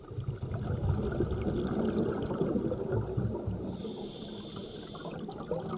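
Scuba regulator breathing underwater: a rough rumble of exhaled bubbles, broken about four seconds in by the hiss of an inhale through the demand valve, then bubbling again.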